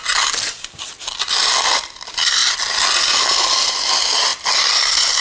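Hand concrete edger scraping along the edge of a freshly poured slab, in several long gritty strokes with brief pauses between them. This is an early edging pass while the concrete is just setting at the edges, rounding the edge and separating it from the form.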